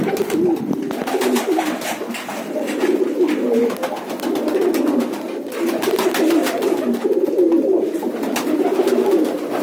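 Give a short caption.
A flock of domestic pigeons cooing together in a small loft, a continuous overlapping chorus of low coos, with occasional short clicks.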